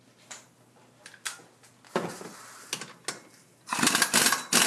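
Pneumatic impact wrench hammering on the 21 mm primary clutch nut to break it loose, in short bursts from about halfway through, coming faster and loudest near the end. A few light tool clicks come before.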